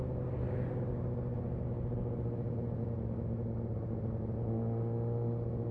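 2019 Kawasaki ZX-6R's inline-four engine running steadily at an even pitch while cruising.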